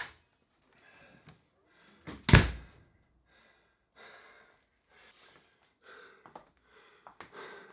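A single heavy thump about two and a half seconds in, with a man's hard, gasping breaths in short bursts around it as he recovers from an all-out sprint.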